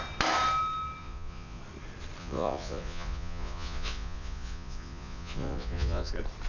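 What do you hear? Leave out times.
Hammer striking a wooden block held against metal exhaust tips, knocking the tips onto the car's exhaust pipes.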